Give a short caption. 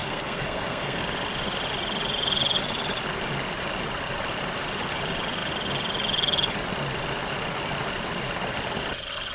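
Frogs calling at night.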